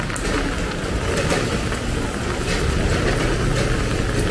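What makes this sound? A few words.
rain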